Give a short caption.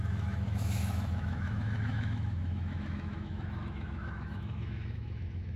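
Diesel-electric freight locomotive running past at close range: a steady low engine drone with rolling rumble.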